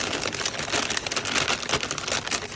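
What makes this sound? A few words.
packaging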